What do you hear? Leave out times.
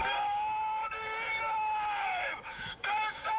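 A man's voice yelling through a megaphone, thin and tinny with no low end. It gives long, high held cries that drop in pitch as each ends.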